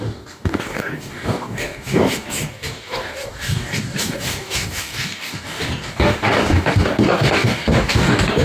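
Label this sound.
footsteps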